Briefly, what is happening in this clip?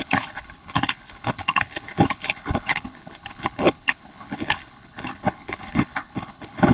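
A series of sharp knocks.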